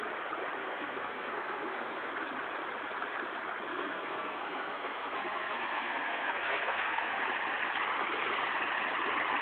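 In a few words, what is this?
stream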